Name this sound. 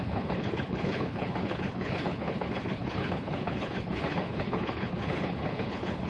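train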